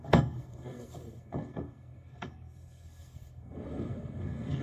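Metal knocks and clinks of hand tools and loose parts on a combine harvester's steel frame and rod grid: a sharp knock just after the start, two lighter clicks, then a scraping rub building up near the end.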